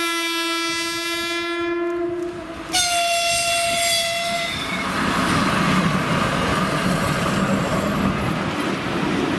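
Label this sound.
locomotive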